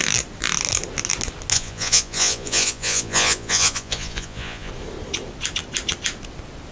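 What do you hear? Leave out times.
Hairdressing scissors snipping close to the microphone: quick runs of crisp snips with short pauses between them.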